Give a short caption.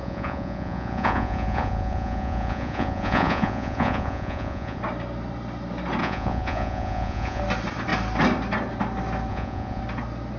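Hitachi EX120 long-arm excavator's diesel engine running steadily, with a whining tone that rises and drops out as the boom and bucket move. Irregular cracks, snaps and knocks come throughout as the bucket breaks and drags down banana plants.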